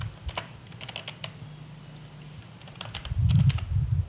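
Computer keyboard typing: irregular keystroke clicks as a password is entered. A louder low rumble joins in over the last second and a half.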